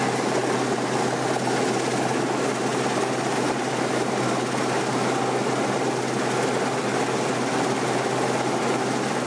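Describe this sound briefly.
RAF Westland Sea King search-and-rescue helicopter hovering low overhead: loud, steady rotor and twin turbine engine noise that does not change.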